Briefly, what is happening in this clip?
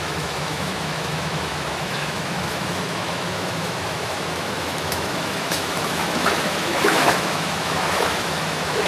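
Steady rush of flowing water.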